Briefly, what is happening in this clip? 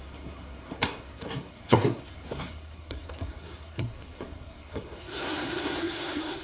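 Thin plywood divider scraping and rubbing against a wooden frame as it is worked down into a hand-chiseled slot, with scattered light wooden knocks.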